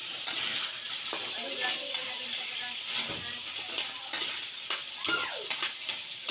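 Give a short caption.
Bone-in meat sizzling in hot oil in a metal wok.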